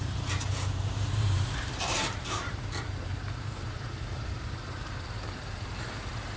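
A motor vehicle's low engine rumble that drops away under two seconds in, a few short harsh noises between two and three seconds in, then a steady low background of outdoor noise.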